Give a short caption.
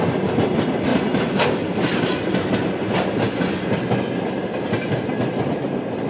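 Train rolling on rails, its wheels clattering over the rail joints, slowly fading away.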